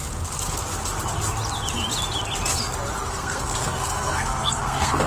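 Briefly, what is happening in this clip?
Puppies whimpering, with short squeaky whines scattered through, over a steady low hum.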